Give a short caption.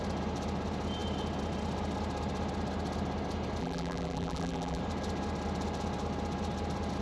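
Diesel-electric locomotive engine idling with a steady drone.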